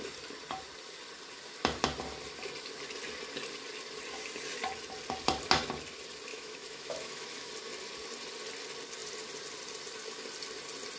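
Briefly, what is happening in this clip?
Chicken frying in oil in a clay pot, stirred with a spoon: a steady sizzle.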